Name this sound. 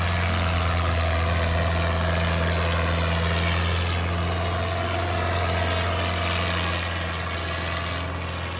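tractor engine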